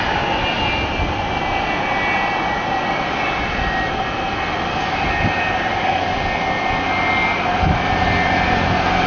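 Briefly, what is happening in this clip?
McDonnell Douglas MD-83's rear-mounted Pratt & Whitney JT8D turbofans whining steadily at taxi power as the airliner turns onto the runway. The whine's pitch drifts slowly lower.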